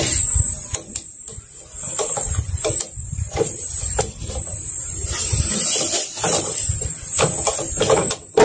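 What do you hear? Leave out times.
Irregular knocks and clicks of hand tools and parts as a Yamaha 40 hp outboard motor is taken apart.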